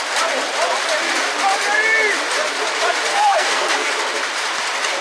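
Scattered, indistinct shouts from players and spectators at an outdoor football ground over a steady hiss.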